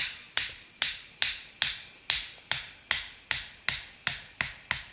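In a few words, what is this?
impacts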